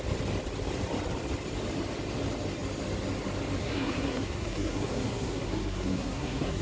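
Steady low mechanical hum and rumble of an EDM machine, with no change in pitch or level.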